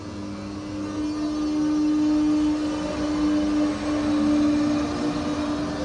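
ČD class 163 electric locomotive passing close by at the head of a passenger train. A steady electric hum comes from its thyristor-chopper traction equipment, over the rumble of wheels on rail. The hum swells as the locomotive goes past and eases off a little near the end.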